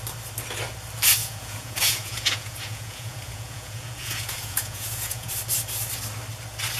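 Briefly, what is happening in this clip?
Washi tape and paper being handled on a cutting mat: scattered short rustles, scrapes and light taps as tape is pulled from its roll and pressed onto a paper journal page. A steady low hum runs underneath.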